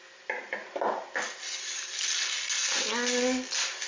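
Small iron curb chain and metal pliers clinking as a clasp's end ring is worked open by hand: a few sharp clicks about half a second in, then a jingling rattle of chain links.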